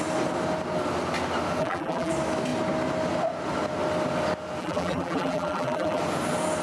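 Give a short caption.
Liebherr R944C crawler excavator working demolition rubble: its diesel engine runs under load while the bucket scrapes and knocks through broken masonry, with repeated clattering impacts.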